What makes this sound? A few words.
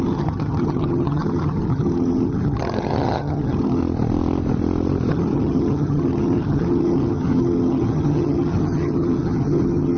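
pit bike engine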